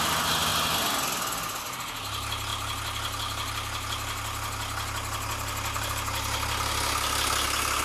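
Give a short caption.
Six-cylinder diesel truck engine running at idle while blowing white exhaust smoke from its tailpipe.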